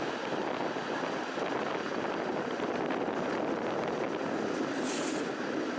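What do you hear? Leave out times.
Streetcar rolling along its street track, heard from aboard: a steady rumble of steel wheels on rail.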